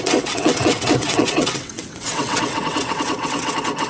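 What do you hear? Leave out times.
Coins being fed one after another into a fruit machine's coin slot, clinking and rattling through the coin mechanism in quick succession as the credit is topped up.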